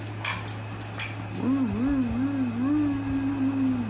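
American Pit Bull Terrier whining: one low voice that wobbles up and down several times, then holds and drops at the end. A few sharp clicks come before it.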